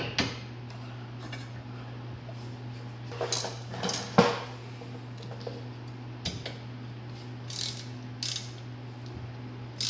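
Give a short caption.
Socket ratchet working a bolt on a rear brake caliper. First a few scattered metal clinks.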